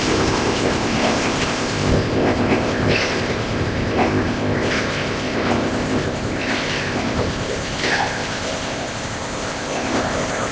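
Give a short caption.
Automatic wire mesh welding machine running: a steady metallic clatter and rattle.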